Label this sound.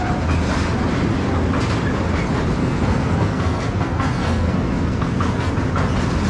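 freight train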